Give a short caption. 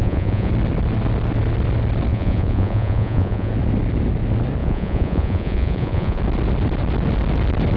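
Loud wind rushing over the microphone of a wing-mounted camera on a Multiplex Blizzard electric RC plane in fast flight.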